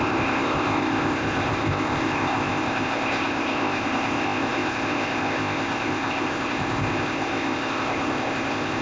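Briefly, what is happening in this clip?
Steady machine hum at one constant pitch, with no separate cutting strokes standing out.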